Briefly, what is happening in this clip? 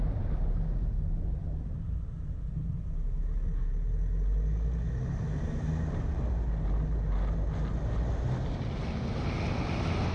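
Wind buffeting the microphone of a camera mounted on a moving car, over a steady low rumble of engine and road noise.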